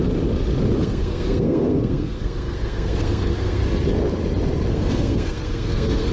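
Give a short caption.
Motorcycle engine running while riding, under heavy low wind rumble on the microphone.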